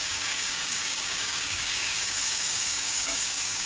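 Pan of lard-wrapped prawns in bisque sauce sizzling steadily on the stove, the heat just switched off, with a faint tap about three seconds in as the prawns are lifted out.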